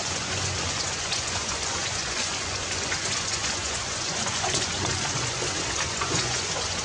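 Steady rain falling on forest leaves and stone, an even hiss with scattered sharper drop hits.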